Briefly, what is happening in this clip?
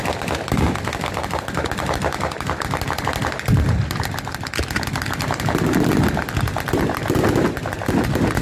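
Bolognese-style fireworks battery firing.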